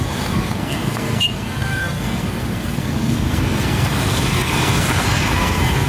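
Steady road-traffic rumble, with quick knife taps of shallots being chopped on a plastic cutting board.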